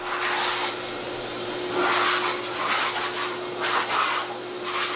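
High-velocity pet dryer blowing air through its hose nozzle: a steady rushing blast with a constant hum underneath, surging louder several times.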